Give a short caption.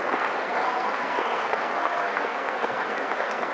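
Sustained applause from a large audience in a big hall.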